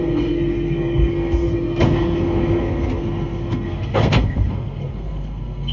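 Inside an MP14 rubber-tyred metro train: a steady rumble with a flat tone held for about four seconds, and two sharp knocks, the first about one and a half seconds in and the louder one about four seconds in.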